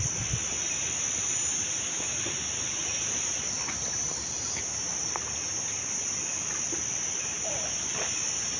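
A steady high-pitched drone of insects, crickets or cicadas, over the even hiss of a stream, with a few faint small splashes and ticks as a wet fishing net and fish are handled in the water.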